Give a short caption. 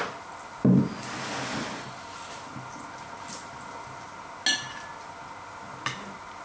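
Metal spoon clinking against a bowl as curried potatoes are stirred and scooped.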